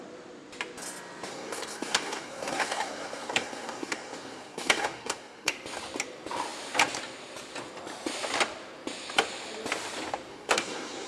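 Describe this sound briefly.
Dedicated tube-bending machine cycling: quick, irregular clacks and clicks of pneumatic cylinders and clamps as small-diameter tube is fed and bent.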